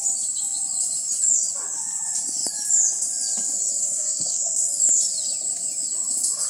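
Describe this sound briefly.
Rural background sound: chickens clucking and birds chirping.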